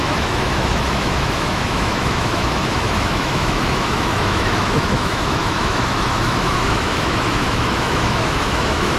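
Steady rush of river rapids and water pouring over a low weir. The river is running high after days of rain.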